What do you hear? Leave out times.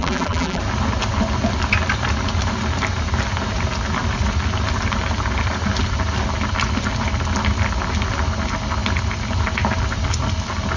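Spicy Korean braised chicken stew boiling hard in a stainless steel pan, a dense bubbling and popping.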